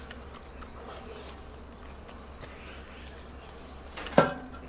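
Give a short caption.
Chewing and gnawing roasted lamb off the rib bones, with small wet clicks throughout.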